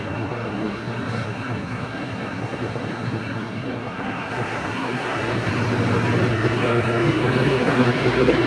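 Electric flour mill (chakki) running with a steady low droning hum, growing louder over the last few seconds.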